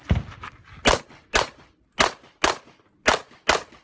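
Six pistol shots fired in three quick pairs, the two shots of each pair under half a second apart, with a slightly longer gap between pairs.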